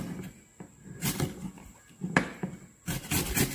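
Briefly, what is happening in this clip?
A carrot being grated on a flat stainless-steel hand grater pressed against a plastic cutting board: rapid rasping strokes in several short runs with brief pauses between.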